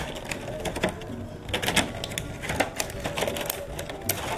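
Clear plastic clamshell food containers clicking and clattering as they are handled, turned over and set down on a table: a run of sharp, irregular clicks.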